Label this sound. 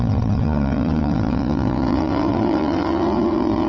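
car engine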